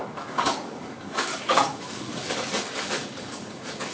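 Small metal parts and tools clinking and clattering as they are handled and set down, with four sharp clinks in the first two seconds and lighter rattles after.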